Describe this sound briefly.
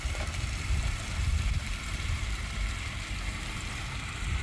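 Water running from an outdoor garden tap and splashing into a plastic bowl as green onions are rinsed by hand.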